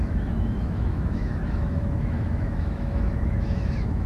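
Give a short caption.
Several wild birds calling over a steady low rumble of background noise.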